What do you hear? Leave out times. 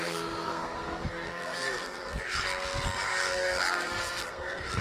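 A control-line stunt model airplane's small engine and propeller running at a steady high speed.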